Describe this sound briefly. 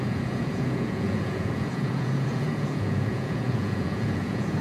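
Steady car-cabin noise while driving on a slushy, snow-covered road: the engine's low rumble and the tyres on wet slush, with a thin steady whine running under it.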